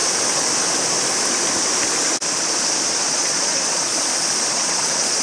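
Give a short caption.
Steady rush of a shallow river flowing over stones.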